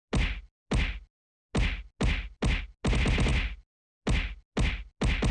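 A run of loud, sharp whacks, about fifteen in all, each dying away in about a third of a second, mostly spaced half a second apart with a quick burst of five or so just past the middle.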